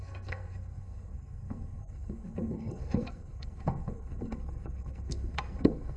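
Plastic tail-light unit of a Suzuki Vitara clicking and knocking against the body as it is pushed by hand into its opening, with several sharp clicks, the loudest near the end. A low steady hum runs underneath.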